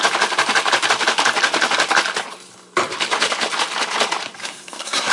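Puppy milk replacer formula sloshing and knocking inside a lidded plastic container shaken hard by hand to mix it: a rapid run of knocks, broken by two short pauses about two and a half seconds in and about four and a half seconds in.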